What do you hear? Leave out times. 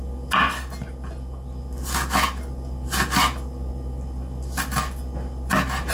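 Chef's knife chopping on a wooden cutting board, slicing bell pepper and small red chili peppers.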